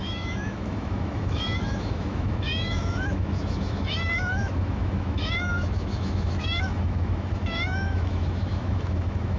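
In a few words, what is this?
cat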